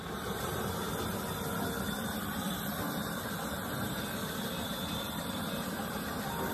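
SearPro multi-use propane torch, fed from a small propane cylinder, blasting a long jet of flame to sear a steak. A loud, steady rushing noise of the flame swells up in the first half second as the torch opens up, then holds level.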